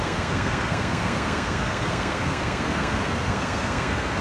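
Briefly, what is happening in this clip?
Muddy floodwater in flash flood, rushing over a waterfall and down a swollen river: a steady, loud rush of water.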